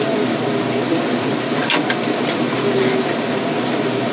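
Heavy car-crushing machinery running steadily: an engine drone with a wavering whine on top, and one sharp knock about one and a half seconds in.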